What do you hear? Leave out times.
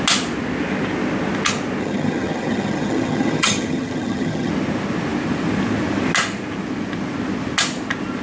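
Relays on a relay-computer multiplexer board clicking as its select inputs are switched by hand.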